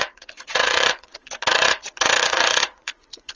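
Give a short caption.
Small hammer tapping over and over on a VW Beetle running board, knocking its ribbed rubber mat down so it seats flat on the board.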